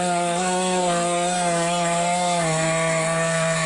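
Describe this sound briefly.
Chainsaw in an Alaskan chainsaw mill ripping a cedar log lengthwise at full throttle.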